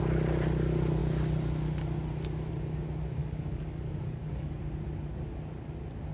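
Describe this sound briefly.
Motor traffic on a nearby road: a steady low engine hum.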